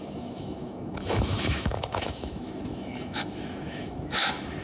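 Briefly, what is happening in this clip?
Marker writing on a whiteboard: faint scratching strokes of the tip.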